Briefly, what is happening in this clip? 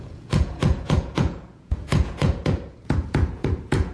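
A cobbler's hammer tapping small brass tacks into a leather shoe heel.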